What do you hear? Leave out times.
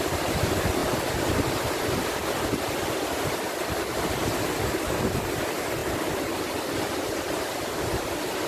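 Steady rush of a river cascading white over rock slabs, with wind rumbling on the microphone.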